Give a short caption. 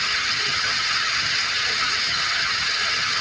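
Steady hiss of compressed air flowing through a dew point meter's sample line and venting, unchanging throughout.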